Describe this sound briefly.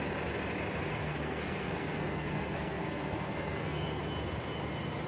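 Steady drone of a city bus engine running, a constant low hum over street noise.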